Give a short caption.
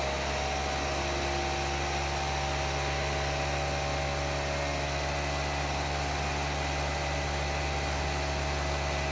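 AmpFlow A28-400-F48 electric motor running at 50 volts, spinning a 44-pound combat-robot weapon disc. It makes a loud, steady whine and hum with many pitches.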